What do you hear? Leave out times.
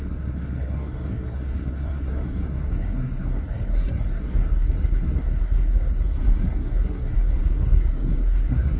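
Steady low rumble of a car's engine and tyres, heard from inside the cabin while driving slowly on an unpaved street.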